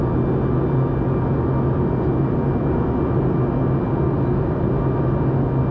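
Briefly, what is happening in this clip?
Steady cabin noise of a Boeing 737 MAX 8 in flight, heard from a window seat near its CFM LEAP-1B engine: an even rush of engine and airflow noise over a steady low hum, with faint thin whining tones above it.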